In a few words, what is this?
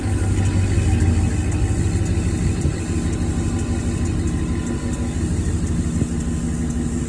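engine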